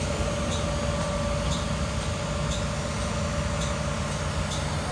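Engine of a Bluebird Vision school bus idling while stopped in traffic: a steady low rumble with a constant hum. A faint regular tick comes about once a second.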